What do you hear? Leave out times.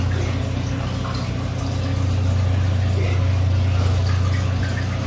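Aquarium filter running: a steady low hum with faint trickling and dripping water.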